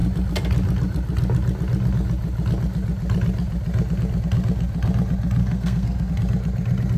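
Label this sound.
motorcycle engine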